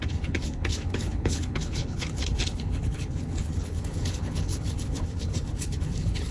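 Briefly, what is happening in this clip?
A brush scrubbing ink onto a textured collagraph plate in quick, scratchy strokes.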